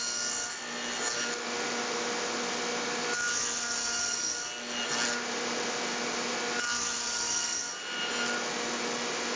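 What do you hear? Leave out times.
Table saw with a stacked dado blade running steadily and cutting a half-lap joint in a board in repeated passes.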